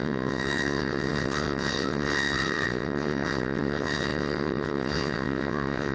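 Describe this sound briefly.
Green Line express passenger coaches rolling past on curved track. A steady rumble of wheels runs throughout.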